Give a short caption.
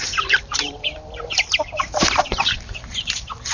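A flock of young Red Ranger broiler chickens clucking in short, scattered calls.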